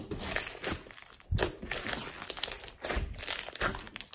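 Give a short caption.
Glossy slime mixed with foam beads being squeezed and kneaded by hand, giving dense crackling clicks and pops. It comes in three stretches with short pauses between them.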